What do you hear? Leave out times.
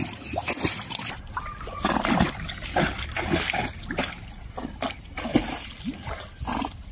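A dog paddling through a swimming pool, water splashing and sloshing around it in irregular bursts.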